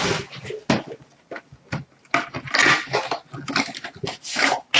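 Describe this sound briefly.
Plastic shrink wrap and packaging crinkling and tearing as a sealed box of hockey cards is unwrapped and opened, in many short, irregular crackles.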